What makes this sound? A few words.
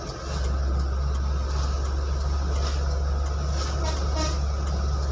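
truck engine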